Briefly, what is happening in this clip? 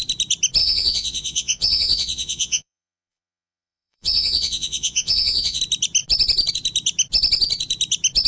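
Whistling duck (belibis) giving its high, clear whistled call.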